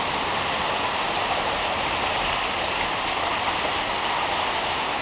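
Steady rushing of a fast-flowing stream spilling over rocks and across a paved track.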